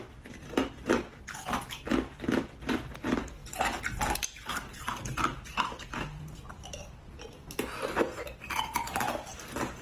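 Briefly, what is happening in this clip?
Hard clear ice being bitten and chewed.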